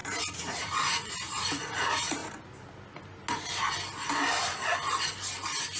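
Spatula stirring and scraping thick almond halwa around a nonstick saucepan in repeated strokes, kept moving so the mixture doesn't catch on the bottom. A sharp knock of the spatula on the pot comes about three seconds in.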